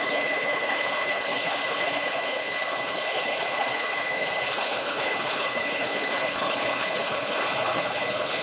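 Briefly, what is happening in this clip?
Vorwerk 250 W dirty-air vacuum cleaner, its fan sitting right behind the nozzle, running steadily on a Miele Electro Comfort power nozzle with the brush turned off. A steady high whine rides over the rush of air.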